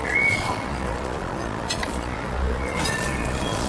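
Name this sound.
bird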